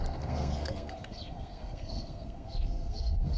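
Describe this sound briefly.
Small birds chirping, many short high chirps scattered throughout, over a faint steady hum.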